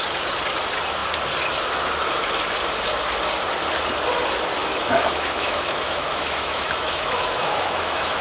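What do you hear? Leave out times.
Steady rushing outdoor background noise.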